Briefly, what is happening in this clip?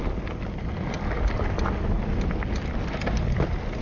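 Mountain bike riding down a dirt singletrack: wind buffeting the microphone, tyres rolling over dirt and dry leaves, and the bike rattling and clicking over bumps.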